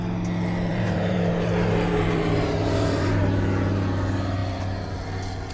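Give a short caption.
A propeller light aircraft passing by.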